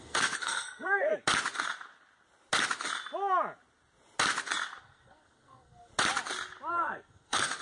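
Six single shots from a 9 mm pistol-calibre carbine (PSA AR9), fired at a slow, deliberate pace about one to two seconds apart. Most shots are followed about half a second later by a short ringing tone, the sound of a hit on a steel target.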